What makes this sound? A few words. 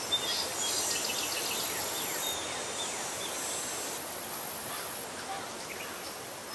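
bird ambience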